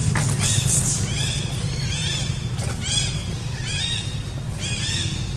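A run of short, high, rise-and-fall animal calls, repeating about two or three times a second, over a steady low hum.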